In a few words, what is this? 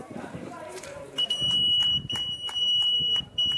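signal tone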